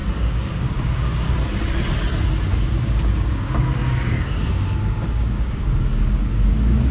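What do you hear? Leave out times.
Suzuki Carry pickup's engine, heard from inside the cab, pulling away from a stop through the low gears over road and traffic noise.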